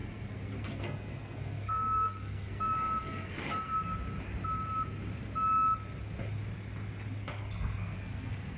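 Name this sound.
backup alarm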